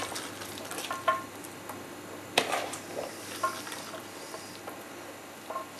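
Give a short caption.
Wet chopped onion-and-garlic marinade being scraped by hand out of a plastic bowl onto raw meat in a metal bowl: scattered soft scrapes, wet pats and light taps, a few with a brief squeak.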